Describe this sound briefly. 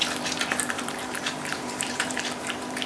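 Dogs and a cat gnawing and chewing raw oxtail bones: irregular wet crunching and clicking of teeth on bone and meat, over a steady hum.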